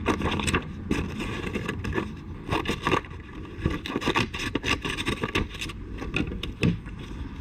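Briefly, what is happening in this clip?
Scissors cutting through a sheet of 180-grit sandpaper: an irregular run of crisp snips and crackles as the stiff paper is cut and handled.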